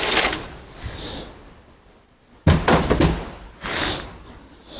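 Plastic shopping bag rustling and crinkling in short bursts as knitted items and yarn are pulled out of it, with a brief dead gap partway through.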